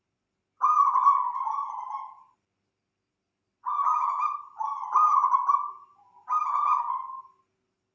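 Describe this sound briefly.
Zebra dove (perkutut) cooing: a string of short coo phrases, often two in quick succession.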